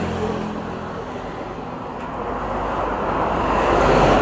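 Road traffic: a vehicle passing on the road, its engine and tyre noise building to a peak about four seconds in and then easing off, over a low steady engine hum.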